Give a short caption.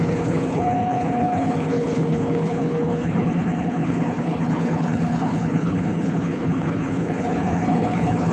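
Excavator engine running steadily under load, with a whine that comes and goes as the bucket is worked.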